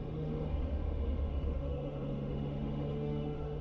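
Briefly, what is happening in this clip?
Triumph Speed Triple 1050's three-cylinder engine with an Arrow exhaust, heard from the rider's position while riding at low road speed, its note rising and falling with the throttle several times.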